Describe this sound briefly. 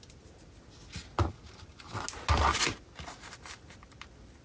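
Paper being handled.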